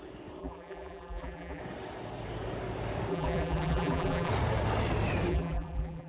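Train approaching and passing through a station at speed without stopping: a rising rush of rail noise, loudest about four and a half seconds in, then falling away quickly as it goes by.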